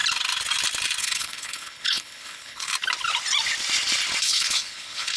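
Steel rock-and-roll bed-seat frame squeaking and scraping as it is worked into place in a VW bus, a run of thin, high-pitched squeaks and scrapes with a sharper one about two seconds in.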